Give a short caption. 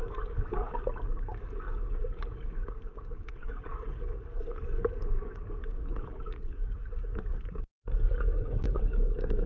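Muffled underwater sound picked up by a camera in a waterproof housing while snorkeling: steady water rush and gurgling with scattered faint clicks.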